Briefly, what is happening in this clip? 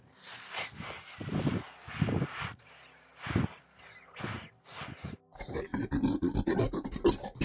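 A snake hissing in several separate bursts.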